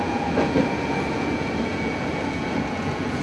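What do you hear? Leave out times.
Ride inside a Bernese Oberland Bahn electric train: steady rumble of wheels on the rails, with the motor whine sliding down in pitch as the train slows for its stop.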